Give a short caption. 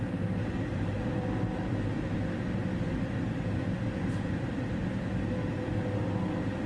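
Steady rumble of an Amtrak passenger train's wheels on the rails, heard from inside the Superdome lounge car as it rolls along, with faint steady tones and a few light clicks.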